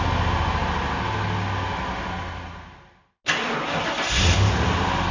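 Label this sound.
car engine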